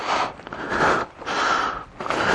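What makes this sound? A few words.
breathing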